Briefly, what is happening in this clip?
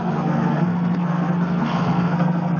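PE film agglomerator running: its motor and rotor blades spin in the drum, making a steady low hum over a dense churning noise.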